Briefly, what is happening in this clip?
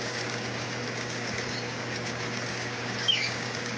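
Lionel O-gauge model freight cars rolling past on track: a steady rolling rumble with a steady electrical hum beneath.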